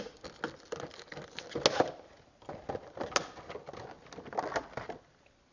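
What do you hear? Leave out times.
Packaging being torn open and crinkled by hand to get at a new chainsaw fuel filter.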